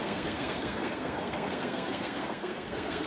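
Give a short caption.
Freight train's boxcars and covered hoppers rolling past steadily, a continuous rumble with the clickety-clack of wheels over rail joints.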